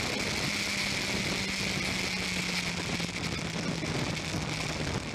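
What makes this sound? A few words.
motorcycle engine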